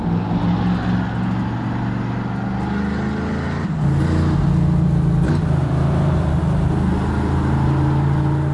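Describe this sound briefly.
Small-block Chevy V8 of a square-body Chevy C10 drift truck running loud on the street, its engine note rising and dropping again and again as it revs and lets off.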